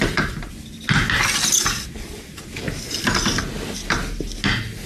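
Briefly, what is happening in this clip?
Hands working a car seat cover onto the seat: irregular rustling of the cover and foam, with frequent knocks and clicks from the metal seat frame and clips.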